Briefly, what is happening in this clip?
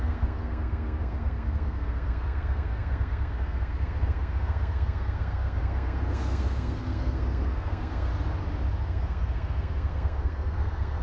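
Diesel freight locomotives running as they pull a train slowly through the yard: a steady, heavy low rumble with faint engine tones above it.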